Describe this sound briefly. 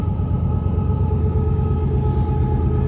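Diesel-electric freight locomotive approaching, its engine running with a low rumble that grows steadily louder, and a steady whine rising in level over it.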